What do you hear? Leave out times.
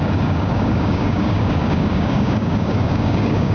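Double-stack container train's well cars rolling past: a loud, steady rumble of steel wheels on rail.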